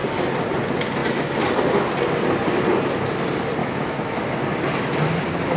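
A train running past on the tracks, a steady rumble with its wheels clacking over the rail joints.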